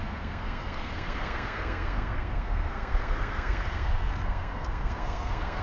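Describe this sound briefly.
The distant, steady rumble of a Boeing E-3D Sentry's four CFM56 turbofans as the aircraft taxis, with wind buffeting the microphone.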